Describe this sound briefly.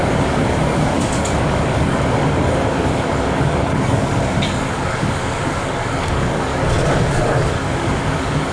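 NGT8B low-floor tram running along the track, heard from inside the passenger cabin: a steady rumble of wheels and running gear under a low hum, with a few light clicks early on.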